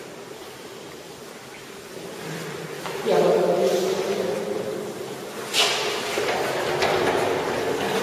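Indistinct voices without clear words, starting a few seconds in, with one sharp knock about six seconds in.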